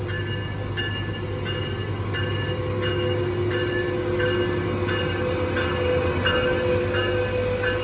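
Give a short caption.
Metrolink diesel locomotive running steadily as its train rolls slowly into the station and past.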